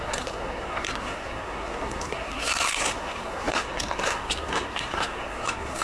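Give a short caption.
Close-miked eating: fingers work rice on a steel plate.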